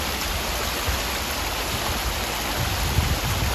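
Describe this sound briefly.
Shallow stream water running over stones: a steady rushing, with a low rumble underneath.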